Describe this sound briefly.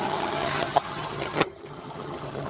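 A Renault car's engine running as the car is driven back and forth over a full-face motorcycle helmet. Sharp cracks and crunches come several times as the helmet shell gives way under the tyre.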